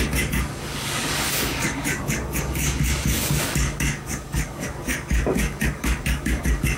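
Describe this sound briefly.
Fork whisking a raw egg in a well of flour on a wooden counter: faint, quick ticks and light scraping of the tines against the board.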